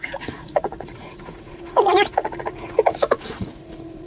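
Short squeaks and small clicks from a clear silicone mould rubbing against nitrile gloves as it is handled, in two squeaky bursts about two and three seconds in, over a faint steady hum.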